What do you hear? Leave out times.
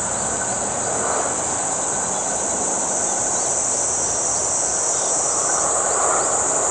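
A steady, high-pitched drone of insects calling in chorus, its pitch stepping up or down a few times, over a faint, even rushing background.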